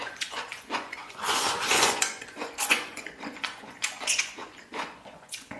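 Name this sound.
slurping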